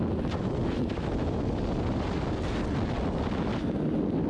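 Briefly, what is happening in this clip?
Heavy wind rush over an onboard camera microphone at racing speed, with the Kawasaki Ninja 400's parallel-twin engine running hard underneath it; the engine's note rises and falls faintly in places.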